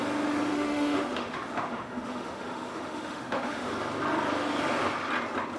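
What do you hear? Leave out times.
Electric vegetable grater running and shredding sticks of raw celeriac, a continuous noisy grinding that rises and dips as pieces are fed through, with occasional sharp knocks.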